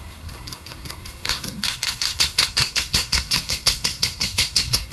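Plastic mesh sieve being tapped with a plastic spatula to sift flour, a second sifting for a finer flour. The quick, even taps start about one and a half seconds in and run at about six a second.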